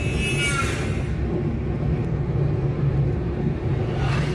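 Steady low engine and road hum inside a moving car's cabin. About a second in, a brief high-pitched tone falls in pitch, and there is a short hiss near the end.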